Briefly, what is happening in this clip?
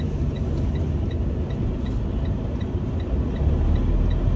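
Diesel engine of a Freightliner Cascadia semi-truck running, heard from inside the cab as a steady low rumble.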